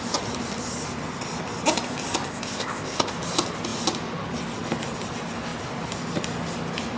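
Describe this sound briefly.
Hands rubbing and smoothing self-adhesive vinyl film down onto a board, with scattered soft taps and crinkles of the film over a low steady hum.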